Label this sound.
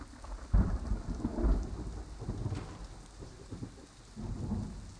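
thunderstorm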